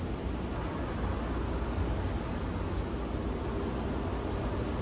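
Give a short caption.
Automatic car wash heard from inside the car's cabin.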